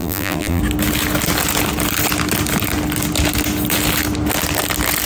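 Thin plastic jewellery pouches crinkling and rustling as they are handled: a run of small irregular crackles, over a faint steady hum.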